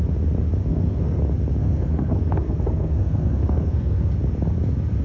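Starship prototype's Raptor rocket engines heard from a great distance: a loud, steady low rumble with faint crackle near the middle.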